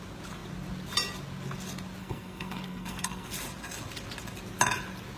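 Small clicks and knocks from a person eating a fast-food meal and handling its packaging, with two sharper knocks about half a second in and near the end, over a steady low hum.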